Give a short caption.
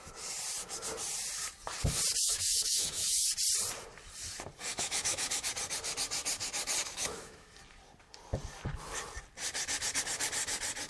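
220-grit sandpaper rubbed by hand over an oak board in runs of quick back-and-forth strokes, with short pauses between runs. This is the fine finishing pass that breaks the edges and smooths the surface before oiling.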